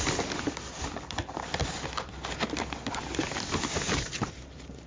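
Plastic packing sheet and foam rustling and crackling as hands dig into a cardboard box, with many small irregular clicks and knocks.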